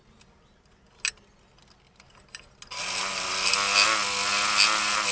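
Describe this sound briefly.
A few sharp wooden clicks as wooden toy wheels are set down on a cutting mat.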